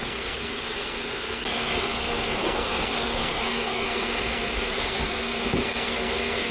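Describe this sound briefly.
Filet mignon steaks and mushrooms sizzling on a cast-iron grill plate over an induction cooktop.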